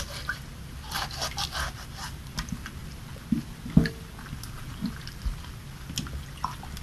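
Kitchen sponge scrubbing the skin of a raw catfish over a metal tray. There is quiet, irregular wet rubbing with small clicks and one sharper knock about three and a half seconds in.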